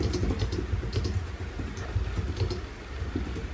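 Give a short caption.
Typing on a computer keyboard: irregular keystrokes in short clusters, over a steady low room hum.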